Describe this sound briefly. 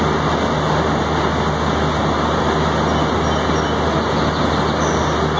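Heavy rain falling steadily on a balcony's railing and table: a continuous even hiss, with a low steady hum underneath.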